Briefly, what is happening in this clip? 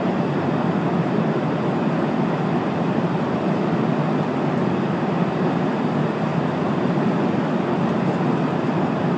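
Steady drone of cabin noise inside a passenger airplane in flight, the engines and rushing air blending into one even noise. The plane is descending.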